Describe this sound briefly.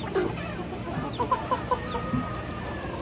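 A flock of chickens clucking and calling, with a rooster crowing.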